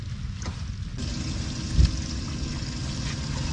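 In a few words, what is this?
water pump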